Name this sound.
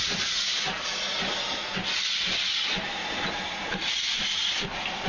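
steam locomotive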